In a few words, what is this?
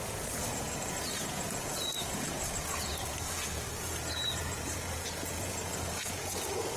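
bird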